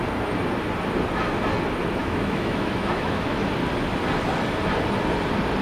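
Steady background noise: an even hiss with a faint, constant high whine, with no distinct events.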